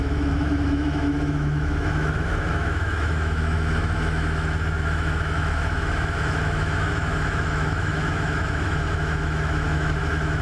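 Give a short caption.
Rotec R3600 nine-cylinder radial engine of a Hatz biplane running steadily in flight, with propeller and wind noise loud on a wing-strut-mounted camera.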